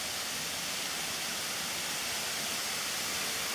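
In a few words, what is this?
stream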